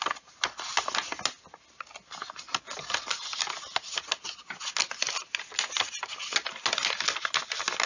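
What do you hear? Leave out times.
Sheet of wrapping paper being folded and creased by hand, rustling and crinkling in irregular bursts as fingers run along the folds.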